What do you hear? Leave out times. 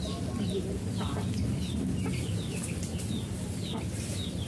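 Chickens clucking.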